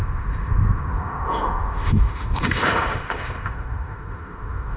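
A single shotgun shot at skeet cracks about halfway through and rings out briefly, with a smaller knock about half a second before it, over a steady low rumble.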